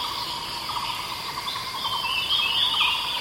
桃米里, Puli Township, Nantou County - Early morning
Bird sounds, Traffic Sound
Zoom H2n MS+XY
Puli Township, 水上巷